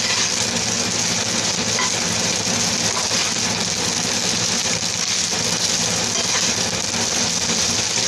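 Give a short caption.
Fried rice with beef and broccoli sizzling in a frying pan while a spatula stirs and tosses it, with frequent short clicks and scrapes of the spatula against the pan.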